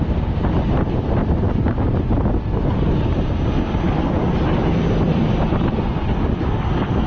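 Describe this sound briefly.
Alpine coaster cart's wheels rumbling and rattling along its steel rail track at speed.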